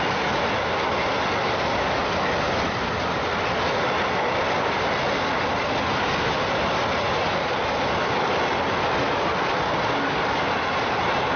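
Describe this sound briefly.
Long freight train of tank wagons rolling past at close range behind two electric locomotives: a loud, steady rumble and clatter of steel wheels on rail.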